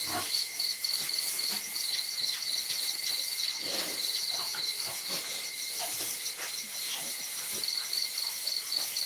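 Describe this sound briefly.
Crickets chirping steadily in fast, even pulses, over a lower steady insect tone. Scattered soft taps and scuffs come from puppies and a kitten playing on a dirt floor.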